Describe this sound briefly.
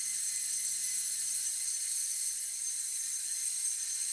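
Small electric motors of a toy coaxial remote-control helicopter whining at a high pitch as it flies, the pitch rising and falling slightly as it goes.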